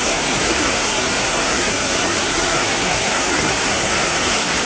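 Steady rushing of a waterfall and its stream, an even wash of water noise with no change.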